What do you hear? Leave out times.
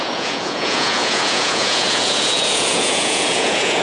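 Bombardier Challenger 350 business jet's twin Honeywell HTF7350 turbofans at takeoff power.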